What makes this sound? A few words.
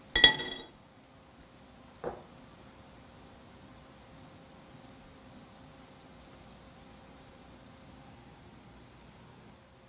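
spoon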